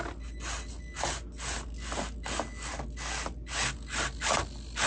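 The Basher Rocksta mini rock crawler's small motor-on-axle gear motors grinding in short, rapid bursts, about three a second, as it crawls up rock. The owner finds this drivetrain noisy when crawling and suspects the gear mesh at the motor.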